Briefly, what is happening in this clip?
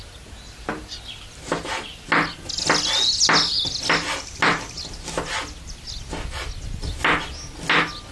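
Large kitchen knife chopping garlic cloves on a bamboo cutting board.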